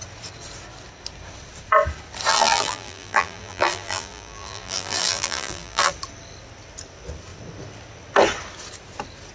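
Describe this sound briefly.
Machete chopping into a wooden pole.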